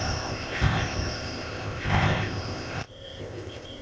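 The turbocharged diesel engine of a Yanmar 1160 turbo tractor with straight-through exhaust is revved in blips about once a second, each followed by a high whine falling in pitch. About three seconds in, the sound cuts abruptly to a quieter, steadier engine with a short high beep that repeats.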